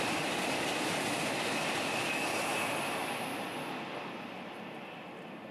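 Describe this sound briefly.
Tohoku Shinkansen high-speed trains passing at speed: a broad rushing roar of air and rails swells to a loud peak, drops away.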